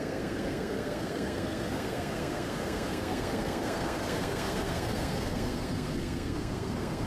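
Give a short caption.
Ocean surf breaking and washing up a sand beach.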